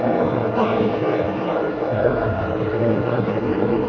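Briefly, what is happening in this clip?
Osaka Municipal Subway 20 series electric train moving along a station platform, with running and wheel-on-rail noise. Its motor whine rises in pitch as it gathers speed.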